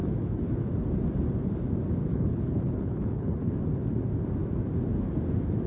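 Steady, mostly low-pitched rumbling noise of a motorcycle on the move, with no single engine note or sudden sound standing out.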